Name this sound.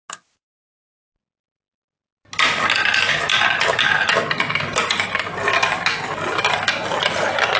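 marble run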